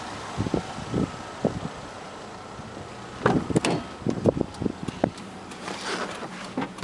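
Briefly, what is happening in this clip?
Wind on the microphone and a few knocks.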